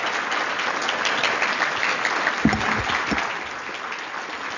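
Audience applauding: a steady crackle of many hands clapping, with a few low thumps about halfway through.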